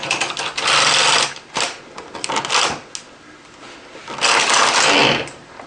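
Carriage of a Brother KH-260 bulky knitting machine pushed across the needle bed, knitting the first row off a latch-tool cast-on. It makes a mechanical clatter in two loud spells, about a second in and again near five seconds, with a few clicks between.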